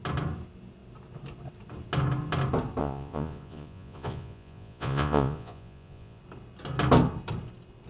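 A string of short, irregularly spaced knocks and clunks from handling the siren control panel and its wiring; no siren tone sounds yet.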